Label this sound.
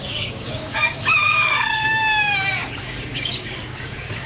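rooster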